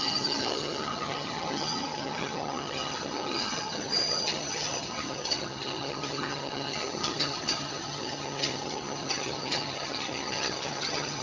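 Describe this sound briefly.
Aluminium-wire rod breakdown drawing machine with 13 dies running, its take-up spooler winding wire onto a reel: a steady mechanical whine of several fixed tones, with scattered light clicks and rattles.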